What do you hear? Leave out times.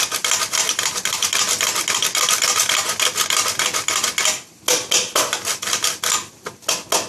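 A block of parmesan being grated by hand on a metal box grater over a metal bowl.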